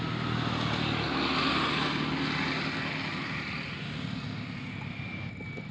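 Engine noise of a passing motor vehicle, swelling to its loudest about two seconds in and then slowly fading.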